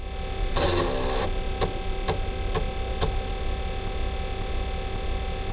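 A steady electrical hum with a brief noisy rustle about a second in, then four sharp clicks about half a second apart, as of a computer mouse being clicked.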